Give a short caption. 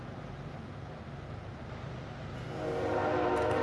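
Butane jet lighter hissing steadily as its flame dries a gasoline-soaked spark plug.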